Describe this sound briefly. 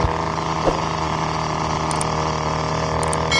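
Motorcycle engine running steadily at cruising speed, heard from a camera mounted on the moving bike.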